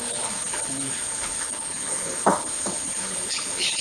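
Steady high-pitched drone of a tropical forest insect chorus, with a sharp knock about two and a half seconds in.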